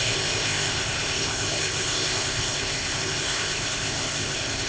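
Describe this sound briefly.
Small lathe spinning a cast-plastic workpiece while a heat gun blows hot air onto it: a steady motor hum with even fan noise.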